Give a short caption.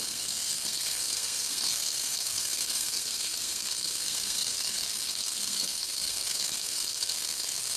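Tomato slices frying in hot oil in a ceramic baking dish on a gas burner: a steady, high sizzling hiss.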